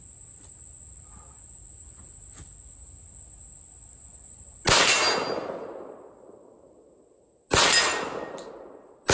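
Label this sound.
rifle gunshot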